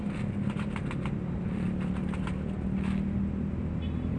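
Steady low rumble of city road traffic with an engine-like hum. During the first second and a half there is a quick run of small sharp clicks, about four or five a second, and a few scattered clicks later.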